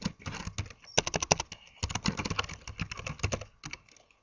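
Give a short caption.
Typing on a computer keyboard: quick runs of keystrokes broken by short pauses.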